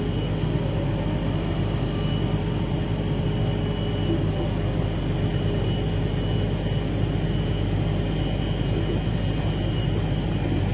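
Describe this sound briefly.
Diesel engine of a log truck running steadily under load, powering the hydraulic knuckleboom loader as it unloads logs.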